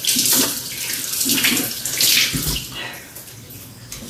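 Water from a kitchen faucet running faintly over hands being rinsed in the sink, splashing unevenly. It stops about three seconds in.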